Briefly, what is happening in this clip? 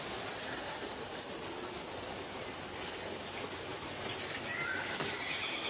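Steady high-pitched chorus of insects buzzing.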